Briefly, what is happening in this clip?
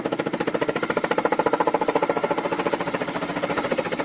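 Kamov Ka-32A11BC helicopter approaching low and close, its coaxial rotors and turbine engines making a steady, dense noise with several held tones.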